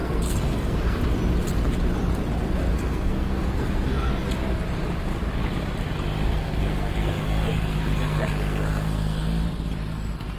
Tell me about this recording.
on abridge across the prinsengracht channel, traffic and people on the street. a boat crossing the bridge. international city scapes - social ambiences and topographic field recordings